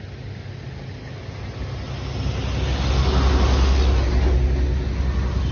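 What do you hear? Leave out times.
Motor vehicles passing by.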